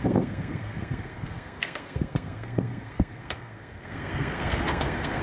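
An Allen key working the bolt of an aluminium solar-panel end clamp on its rail: scattered small metallic clicks and taps. About three and a half seconds in, a steady background rush swells up.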